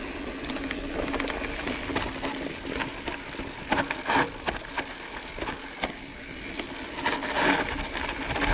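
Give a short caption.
Cross-country mountain bike ridden over a dirt trail, heard from an action camera mounted on the rider or bike: wind rumble on the microphone and tyre noise, with frequent rattles and knocks from the bike over rough ground.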